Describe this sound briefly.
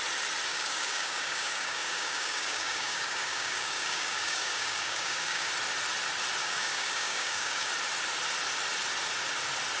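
Kimbolton Fireworks Colour Spinner Catherine wheel, 200 mm across, hissing as it spins.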